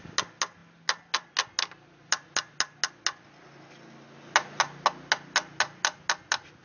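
Hammer blows in two quick runs, about four a second: roughly a dozen sharp, ringing strikes, a pause of about a second, then nine more.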